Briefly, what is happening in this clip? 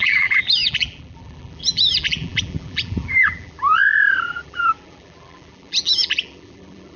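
White-rumped shama (murai batu) singing: a string of varied phrases of fast repeated notes, trills and whistled glides, broken by short pauses.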